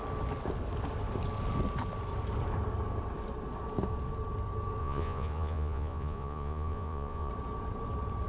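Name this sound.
boat engine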